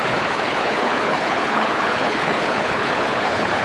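Steady, even hiss of background noise, with no bells, strikes or other events in it.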